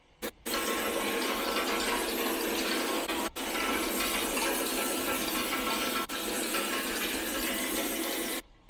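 Plastic cap compression-moulding line machinery running, a steady mechanical clatter with a faint steady hum, broken by two short abrupt gaps.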